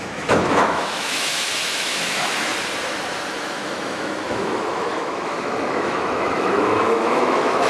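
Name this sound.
metro train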